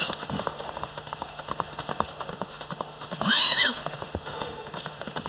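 Two-month-old filly running loose on dry dirt, her hoofbeats patting quickly and unevenly, with two short high whinnies, one right at the start and one about three and a half seconds in, each rising and falling within about half a second.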